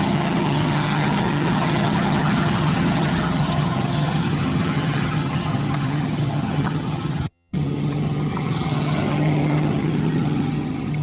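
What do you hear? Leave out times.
A motor vehicle passing by.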